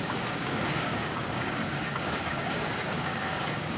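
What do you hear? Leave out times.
Steam locomotive No. 847, a Southern Railway S15 4-6-0, pulling away.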